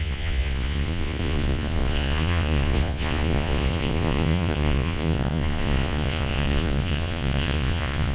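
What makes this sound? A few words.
wind and tyres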